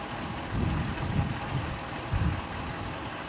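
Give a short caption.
Military vehicle engines idling, a steady hiss and rumble, with wind buffeting the microphone in irregular low gusts.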